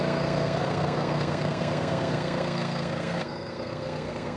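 Small motorcycle engine running steadily under load, pulling a sidecar food cart through deep mud. About three and a half seconds in the sound suddenly turns quieter and duller.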